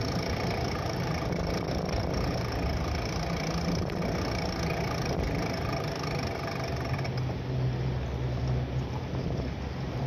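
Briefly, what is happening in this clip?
Bicycle ride picked up by a bike-mounted camera: steady wind and road rumble.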